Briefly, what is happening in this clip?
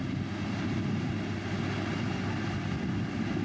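Diesel engine of a LiuGong motor grader running under load as its front blade pushes gravel, a rough low rumble.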